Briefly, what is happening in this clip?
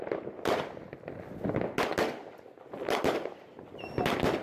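Fireworks going off.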